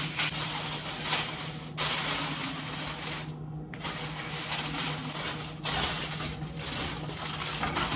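Aluminum foil being pulled from its roll and handled: repeated spells of crinkling and rustling, each a second or two long, breaking off sharply.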